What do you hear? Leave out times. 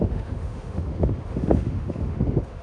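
Wind buffeting the microphone: a low rumble that surges in gusts and eases off several times.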